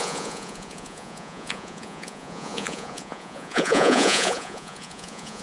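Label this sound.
water splash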